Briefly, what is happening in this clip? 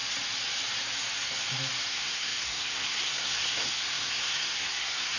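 Pork pieces with onions and garlic sizzling steadily in hot oil in an aluminium pot, being sautéed until the meat turns white.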